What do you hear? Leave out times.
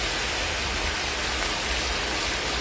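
Seasoned chicken browning in a pot, sizzling steadily in hot oil.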